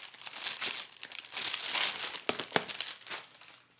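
Packaging crinkling and rustling as a small bead storage box is unwrapped, with two sharp clicks about two and a half seconds in. The rustling dies down near the end.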